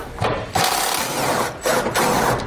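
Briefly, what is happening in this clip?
Cordless impact wrench with an 18 mm socket on a long extension, hammering out the driver's-side frame-rail bolts in several bursts with short pauses between.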